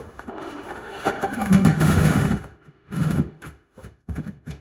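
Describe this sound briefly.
A plastic bucket scraped and dragged across a concrete floor.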